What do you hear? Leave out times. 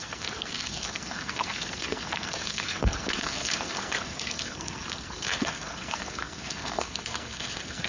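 Footsteps squelching and splashing through wet mud and shallow running water, in irregular steps.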